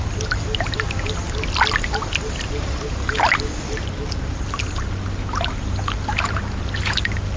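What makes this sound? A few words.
fish splashing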